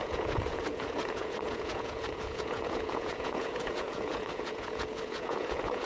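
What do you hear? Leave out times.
A small motor running steadily: a constant whine with many light, fast ticks over it.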